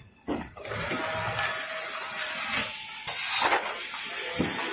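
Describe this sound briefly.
Kitchen towel paper rewinding and converting machinery running: a steady rushing noise.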